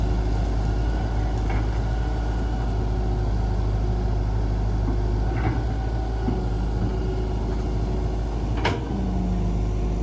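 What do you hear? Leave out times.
Hitachi EX120 hydraulic excavator's diesel engine running steadily as the machine works.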